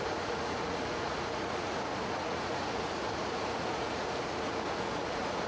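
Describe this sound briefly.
Tri-Rail diesel locomotive standing and idling: a steady, even mechanical noise with a faint steady hum and no changes.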